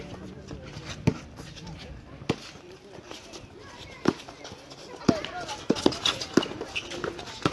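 Basketball game on an outdoor asphalt court: scattered sharp thuds of the ball bouncing and shoes hitting the court, irregularly spaced, with players' voices calling out in the second half.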